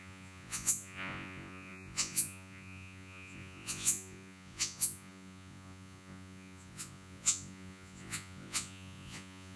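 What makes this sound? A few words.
relay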